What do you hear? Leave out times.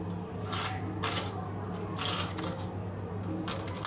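About five light clicks and scrapes of a spoon against a container, over a faint steady low hum.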